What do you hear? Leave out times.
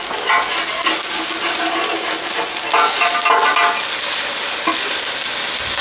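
Bacon sizzling steadily on a hot 5 mm stainless-steel grill grate over charcoal.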